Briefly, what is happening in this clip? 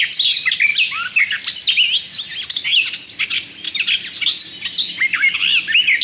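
Garden warbler singing: long, fast, even-flowing warbled phrases with brief pauses between them, four phrases in all.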